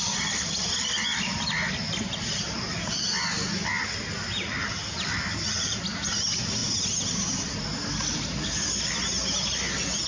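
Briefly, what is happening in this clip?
Birds calling outdoors.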